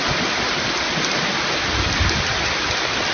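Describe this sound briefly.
Steady rainfall.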